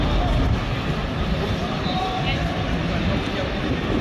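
City street ambience: a steady low rumble of road traffic with faint voices in the background.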